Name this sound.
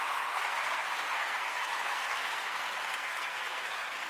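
applause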